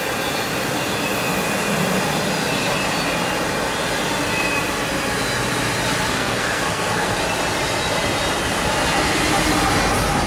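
Passenger train rolling past at speed, a steady rush of steel wheels on rail from the streamlined stainless-steel cars. Near the end the BNSF diesel locomotive at the rear goes by close, and the sound swells a little.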